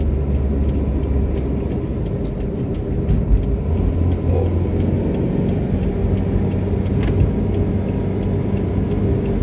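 Car driving along a road: a steady low rumble of engine and tyre noise.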